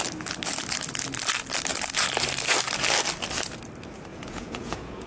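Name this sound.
card pack wrapper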